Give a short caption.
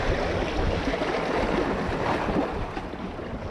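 Sea water washing and splashing along the shore, swelling and easing.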